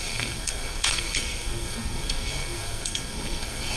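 About half a dozen faint, scattered clicks from a computer's mouse and keyboard, two of them close together about a second in and another close pair about three seconds in.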